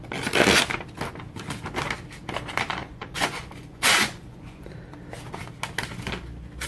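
Marbles MR302 fixed-blade knife slicing through a sheet of thin lined notebook paper, with paper rustling in the hands. Two louder short rasps of the blade going through, about half a second in and about three and a half seconds in, with lighter scratchy crinkles between.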